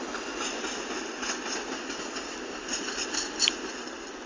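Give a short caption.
MS96 electric multiple unit rolling slowly through the station.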